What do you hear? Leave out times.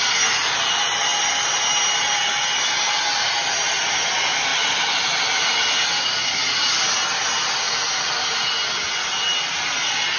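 Hot-air blow dryer brush running at a steady level.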